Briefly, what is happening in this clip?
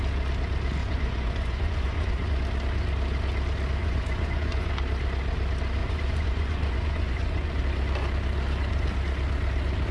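McCormick 434's 2.5-litre four-cylinder diesel tractor engine running steadily under load while ploughing.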